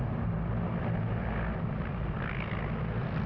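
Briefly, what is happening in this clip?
Sikorsky CH-53G heavy transport helicopter hovering low: the deep, rapid beat of its six-blade main rotor over the steady running of its twin turboshaft engines, loud and even.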